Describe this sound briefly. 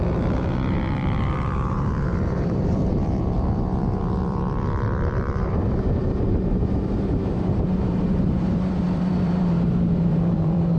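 1995 Honda CBR900RR's inline-four engine running hard at speed.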